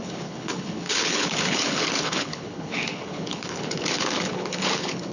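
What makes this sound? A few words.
tissue paper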